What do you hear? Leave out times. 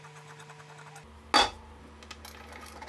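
Small steel parts of a STEN Mk2 submachine gun clicking and clinking as they are handled and fitted together, in several separate clusters of taps.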